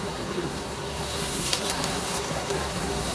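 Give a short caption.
Bumblebees buzzing steadily as they forage on rhododendron flowers.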